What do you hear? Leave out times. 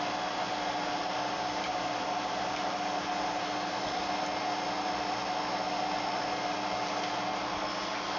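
Geeetech wooden Prusa i3 3D printer running as it prints: a steady whirring hum of its motors and fans.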